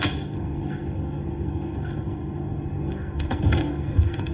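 Pieces of boiled corn cob being dropped into a wok of curry with chopsticks: a few short, light clicks and taps of chopsticks and corn against the pan, one just after the start and several close together near the end, over a low steady hum.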